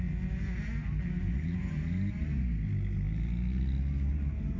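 Lancia Delta S4 race car's engine running loud and lumpy while stationary, its pitch rising and falling slightly a few times around the middle.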